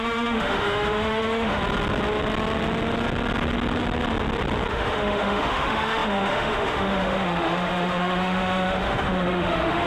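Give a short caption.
TM KZ10C 125 cc two-stroke shifter kart engine at full race pace, heard loud from on board the kart. Its note climbs as it accelerates and drops back as it slows for corners, several times over.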